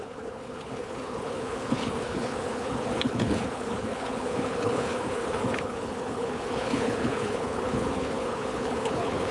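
Honeybees buzzing in a steady, fairly loud swarm hum close by, drawn to honey from opened comb. A few faint scratches of comb being uncapped come through underneath.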